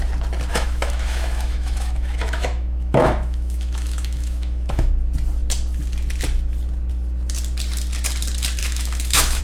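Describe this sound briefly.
Foil trading card packs from a 2014 Contenders football box being torn open by hand, in crinkling rips with sharp clicks as the wrapping and packs are handled.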